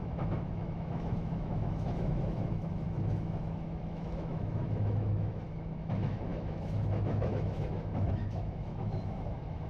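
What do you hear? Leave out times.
E235 series electric train running at speed, heard from inside the carriage: a steady rumble of wheels on rail with a low hum underneath and a few sharp clacks over rail joints.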